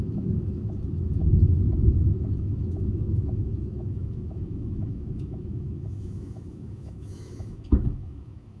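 Thunder rolling, a low rumble that swells about one and a half seconds in and slowly dies away over several seconds. A single sharp knock near the end.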